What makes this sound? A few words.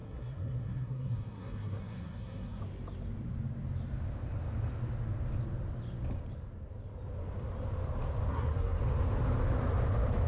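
wind noise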